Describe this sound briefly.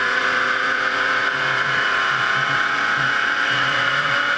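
LMP2 prototype race car's engine at racing speed, heard from the cockpit.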